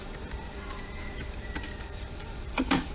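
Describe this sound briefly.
Computer keyboard keystrokes and mouse clicks, scattered and irregular over a low hum.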